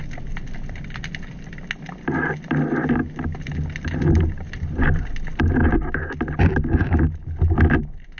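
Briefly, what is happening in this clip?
Muffled underwater noise picked up by a camera in the water: irregular surges of water movement, with scattered sharp clicks.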